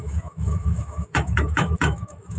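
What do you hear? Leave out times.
Spatula stirring and tossing fried rice in a nonstick frying pan: scattered scrapes and taps against the pan.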